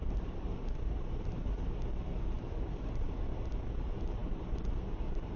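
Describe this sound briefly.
Steady low rumble of a car driving on a snowy road, heard from inside the cabin: engine and tyre noise at an even speed, with faint scattered ticks.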